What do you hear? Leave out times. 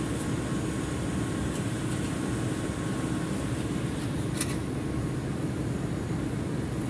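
Steady hum of ventilation and running machinery in a ship's engine control room.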